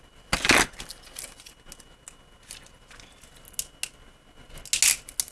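Phone screen parts being handled: a short rustle about half a second in, then a few light clicks and another short rustle near the end, with quiet between.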